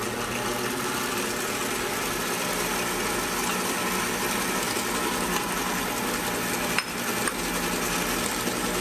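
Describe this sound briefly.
Sunbeam MixMaster Heritage Series 350-watt stand mixer switching on and running steadily at medium speed, a motor hum and whir as its two beaters cream butter and sugar in the bowl.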